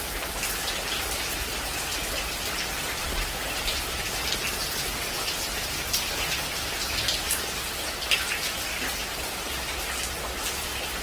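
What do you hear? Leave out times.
Steady rain falling on leafy trees: an even hiss with scattered louder drops now and then.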